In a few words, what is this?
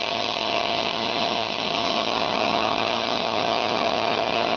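jet engine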